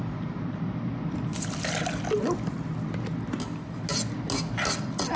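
Water poured from a glass bottle onto dry oats in a stainless steel saucepan, then a metal spoon stirring the mix and scraping and clinking against the pan several times in the second half.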